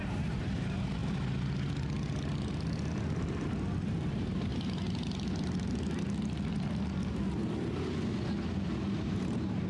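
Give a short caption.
Harley-Davidson V-twin motorcycles riding past one after another, their engines running loud and steady without a break.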